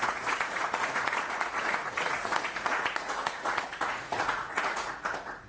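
Audience applauding, a dense clatter of many hands clapping that thins out and dies away near the end.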